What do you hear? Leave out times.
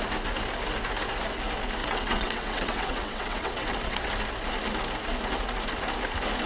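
Steady rain pattering on a window pane, with a low rumble underneath.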